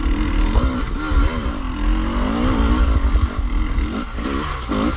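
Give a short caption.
Dirt bike engine revving up and down constantly as it is ridden over rough singletrack, with clattering knocks over a heavy low rumble.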